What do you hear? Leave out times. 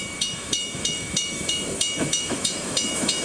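South Australian Railways 620 class steam locomotive No. 621 'The Duke' working a train.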